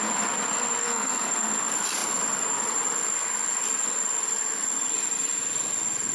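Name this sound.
insect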